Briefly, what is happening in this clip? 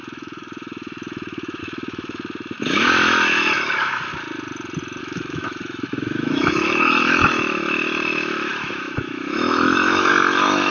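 Dirt bike engine running under load on a trail, its pitch climbing and dropping again and again as the throttle is worked, with a few sharp knocks from the bike over the ground.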